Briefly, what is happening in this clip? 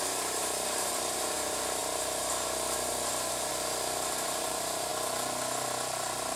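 Wolf-Garten garden tractor's engine running steadily while it pushes snow with a front blade.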